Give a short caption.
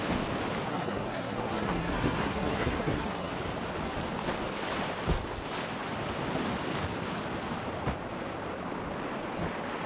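Whitewater of a class II–III creek rapid rushing and splashing around a kayak running it, a steady dense rush of water with a couple of brief sharper splashes.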